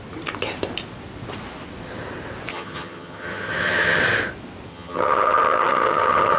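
A slow, deep breath close to the microphone: a first long breath sound of about a second, then a louder, longer rush of breath of about two seconds.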